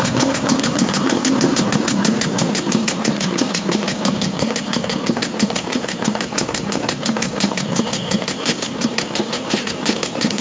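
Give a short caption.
Model entablature steam engine running steadily on steam from a Stuart boiler.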